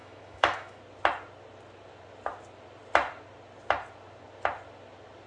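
Knife chopping imitation crab sticks on a wooden cutting board: seven sharp knocks of the blade striking the board, about two-thirds of a second apart with one longer pause in the middle.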